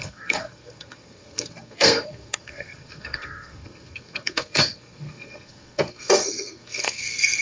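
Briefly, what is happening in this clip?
Scattered plastic clicks, taps and clatter of a toy locomotive's chassis, motor block and body shell being handled and pried at with a small screwdriver.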